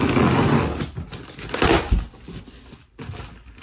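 A blade slitting the packing tape along the top seam of a cardboard box: a noisy scrape for about a second, then a single sharp knock just under two seconds in, the loudest sound, followed by faint cardboard rustling.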